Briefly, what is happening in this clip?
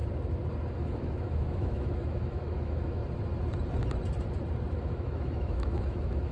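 Tokyu city bus driving along, heard from inside.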